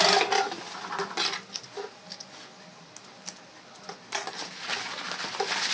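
Industrial single-needle sewing machine running a seam and stopping under half a second in. Then faint scattered clicks and rustling of cloth and thread being handled.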